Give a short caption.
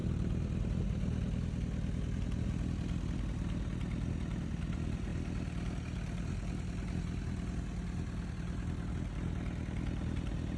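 Motorcycle engine idling steadily, now running on a new spark plug that replaced a fouled one.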